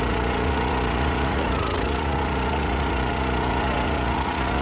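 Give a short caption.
Countyline 25-ton log splitter's small gas engine running steadily.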